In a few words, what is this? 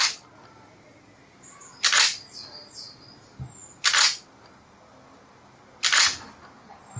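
camera shutter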